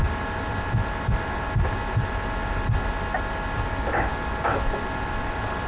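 Irregular low thumps, about six in the first three seconds, with two sharper knocks a little after four seconds, over a steady electrical hum.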